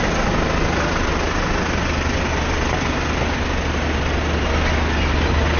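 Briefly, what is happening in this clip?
Urban traffic ambience: a steady low engine hum from road vehicles over the general noise of the roadway, with faint voices of passers-by.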